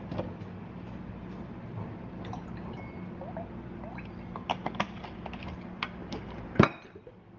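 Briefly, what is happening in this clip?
Orange juice poured from a bottle into a stemless drinking glass, with sharp clinks and knocks as glass and bottle are set down on the countertop.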